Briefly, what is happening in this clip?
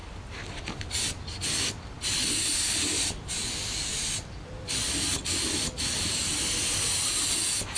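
HVLP gravity-feed spray gun hissing as it sprays acrylic enamel onto steel wheels, in bursts cut by short pauses as the trigger is let off between passes.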